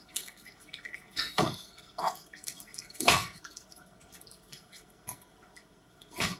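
Wooden spoon stirring thick tomato meat sauce in a pan: a handful of faint, wet, irregularly spaced sounds.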